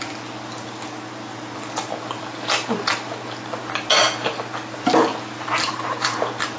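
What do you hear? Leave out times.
Close-up eating sounds: a metal spoon clinking and scraping against a ceramic bowl, with soft wet chewing and mouth clicks of rice in black bean sauce.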